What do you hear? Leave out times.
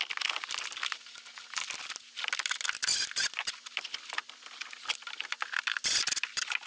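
Hands handling wires and crimp terminals at an electrical breaker panel: a dense, irregular run of small clicks, scrapes and rustles.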